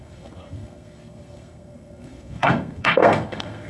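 A pool shot: the cue tip strikes the cue ball, then about half a second later a sharp clack as the cue ball hits the object ball. The shot is a stun shot on the five ball.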